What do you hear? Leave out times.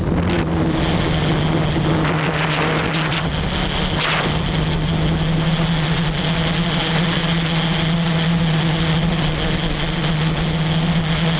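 Blade 350 QX quadcopter's brushless motors and propellers humming steadily, heard from the GoPro mounted on the drone.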